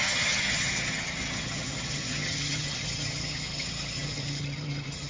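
A child's quad bike's motor running steadily as it drives off across grass, growing fainter as it moves away.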